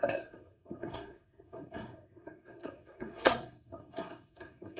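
Metal knocks and clinks from a phonograph turntable and hand tools being handled and set down, roughly one a second and uneven, with one sharper ringing clank about three and a half seconds in.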